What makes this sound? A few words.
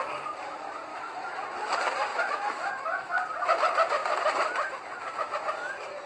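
pigeon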